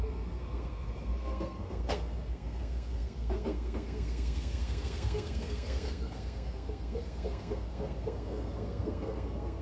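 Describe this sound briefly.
Hankyu commuter train running, heard from inside the carriage: a steady rumble from the running gear.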